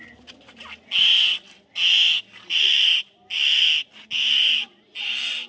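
Common myna giving a series of harsh calls, six in a row, each about half a second long, starting about a second in.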